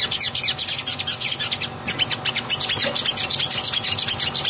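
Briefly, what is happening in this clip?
A caged sogon (sogok ontong) sunbird singing.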